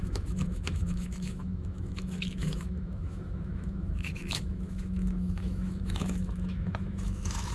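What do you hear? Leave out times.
Fillet knife slicing a flounder fillet off along the backbone, with irregular short crunches and scrapes as the blade cuts over the bones, over a steady low hum.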